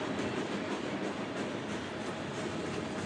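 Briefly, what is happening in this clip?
Mixed freight cars of a passing manifest train rolling by close at hand: a steady rumble of steel wheels on rail with repeated clickety-clack as the wheels cross rail joints.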